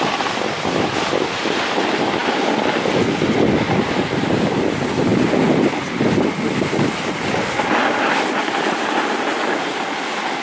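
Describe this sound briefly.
Wind rushing over the microphone together with the scraping hiss of a board sliding over packed, groomed snow, swelling and easing unevenly as the run goes on.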